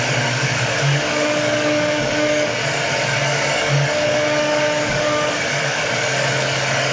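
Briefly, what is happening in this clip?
CNC router spindle running steadily while its bit cuts into wood, with short tones that come and go as the cut changes.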